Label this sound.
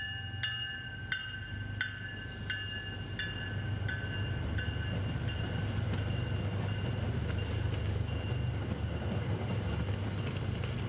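train bell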